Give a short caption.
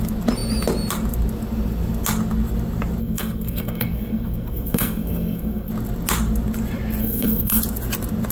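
Fingers picking at the tape that seals a small cardboard card-game box.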